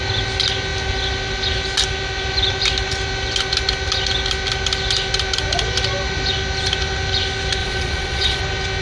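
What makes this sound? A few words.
fidget cube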